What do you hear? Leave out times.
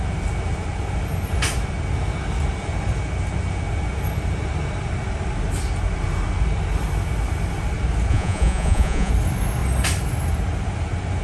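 Double-decker bus in motion, heard from inside on the upper deck: a steady low engine and road rumble with a faint constant high whine.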